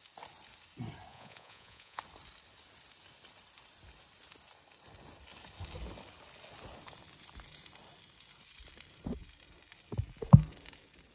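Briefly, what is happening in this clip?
Firewood knocking and clunking against a small steel camp wood stove as it is loaded, over a steady hiss.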